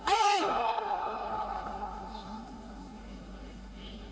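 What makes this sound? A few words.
drill command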